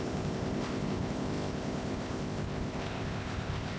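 FS E.656 articulated electric locomotive with rheostatic control, its twelve traction motors running with a steady roar.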